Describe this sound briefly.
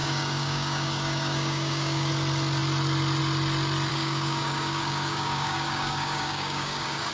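A few light knocks.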